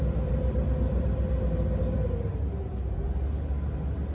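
Motorboat engine running at speed over rushing, churning water: a loud, steady low rumble with a hum that drops slightly in pitch about two and a half seconds in.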